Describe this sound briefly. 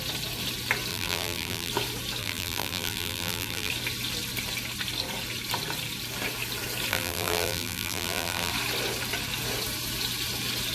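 Pre-boiled lamb chunks sizzling in hot oil in a non-stick pot as they brown, a steady high hiss with scattered small crackles. A plastic spatula stirs and turns the meat.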